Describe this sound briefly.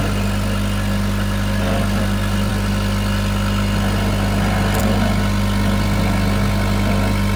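K40 CO2 laser cutter running while it cuts shapes out of a thin wood sheet: a steady low hum from the machine.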